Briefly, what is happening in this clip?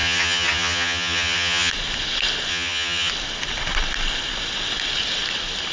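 Surf washing against the rocks below as a steady hiss.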